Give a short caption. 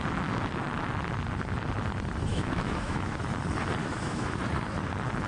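Steady wind buffeting the microphone of a moving vehicle, with engine and road noise underneath.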